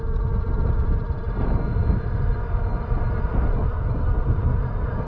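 Electric bike under way on throttle: a steady whine from its 750 W rear hub motor under a heavy rumble of wind buffeting the microphone. There is a sharp click near the end.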